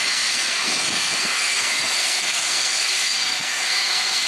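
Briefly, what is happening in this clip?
Twin turbofan jet engines of a Boeing 757-200 running at taxi power, a loud steady jet whine over a broad rush.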